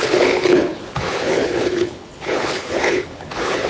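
Hairbrush drawn through long hair, soft brushing swishes repeated about four times, roughly a second apart.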